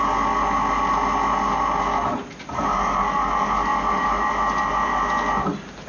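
Original stepper motors of a Wells Index 700 CNC knee mill driving the table along an axis: a steady, pitched buzz that stops briefly about two and a half seconds in, starts again, and cuts off about five and a half seconds in. The steppers are run from a CNC router's unipolar drivers at low voltage, about 35 V where about 80 V is needed, so the rapids are slow.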